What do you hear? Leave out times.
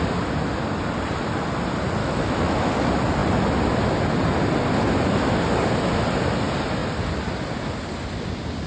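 Ocean surf breaking and washing up a sandy beach, with wind buffeting the microphone.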